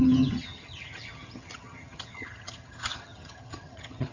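A short closed-mouth "mmm" of relish, then quiet eating sounds: scattered soft clicks and mouth smacks while chewing chicken and naan by hand. Faint high chirps sound now and then behind.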